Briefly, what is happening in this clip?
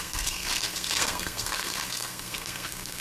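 A trading-card pack's foil wrapper being torn open and crinkled.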